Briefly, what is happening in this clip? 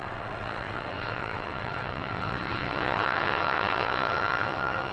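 Bombardier CRJ-900 jet's twin turbofans on landing approach and rollout, with a steady rush and a whine that falls in pitch as it passes.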